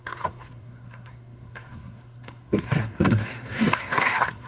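Hot Wheels cars on blister cards being handled and pulled out of their cardboard shipping case. A few light plastic clicks come first, then from about three seconds in, loud rustling and scraping of card and plastic.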